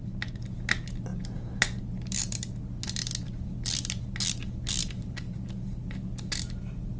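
Small clicks and short scrapes of a titanium folding knife's handle parts being worked apart by hand during disassembly, scattered irregularly, over a steady low hum.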